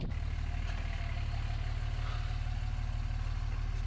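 Pickup truck engine idling steadily at close range, a low even hum.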